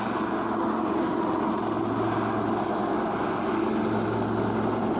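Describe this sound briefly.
Two Westland Wildcat helicopters, each driven by twin T800 turboshaft engines, flying in close formation.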